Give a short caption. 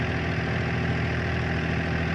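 Wooden abra water taxi's diesel inboard engine running steadily under way, with water rushing and splashing along the hull.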